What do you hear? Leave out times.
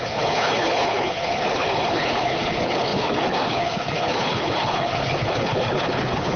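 JR Freight container train, hauled by an EF66 electric locomotive, passing close by at speed.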